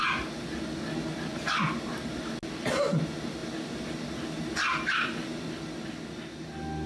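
A dog giving a few short barks, the last two in quick succession about four and a half seconds in, over faint steady background noise.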